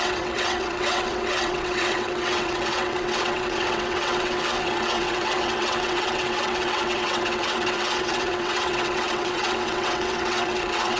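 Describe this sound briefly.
Small metal lathe running with a steady hum while a hand-held saw blade is worked back and forth against the spinning workpiece, parting off a ring for a pen center band.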